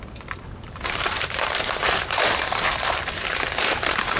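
Plastic mailer bag crinkling as it is handled and pulled open by hand. Two louder bursts of rustling come about two and a half seconds in and near the end.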